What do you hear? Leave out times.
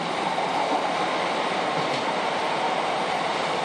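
Interior of a Class 156 diesel multiple unit underway at speed: a steady rumble of engine, wheels and rails, with a few clicks of wheels over rail joints.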